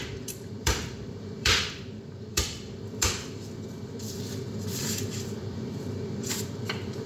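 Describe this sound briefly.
Kitchen knife chopping bitter gourd on a cutting board.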